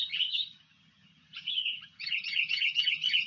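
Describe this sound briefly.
Sooty-headed bulbuls (kutilang) calling.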